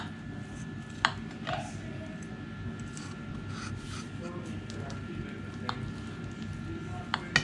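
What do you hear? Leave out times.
Large kitchen knife cutting through a soft cheese cake and clicking against the plate beneath.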